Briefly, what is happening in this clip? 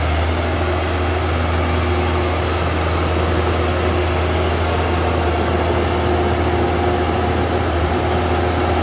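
Huina toy remote-control excavator's electric motors and gears whirring steadily as it works the sand, with a few sharp clicks.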